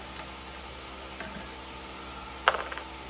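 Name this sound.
plastic parts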